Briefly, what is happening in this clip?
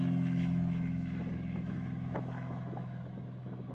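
Propeller airplane engines running with a steady droning hum that slowly falls in pitch and fades as the plane moves away down the runway.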